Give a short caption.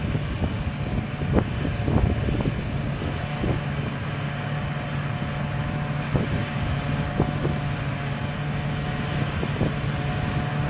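Forage harvester working a field of cut grass, its diesel engine running steadily under load with a constant hum and occasional clicks.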